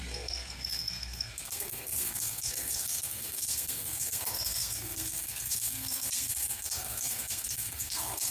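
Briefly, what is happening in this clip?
Shower turned on.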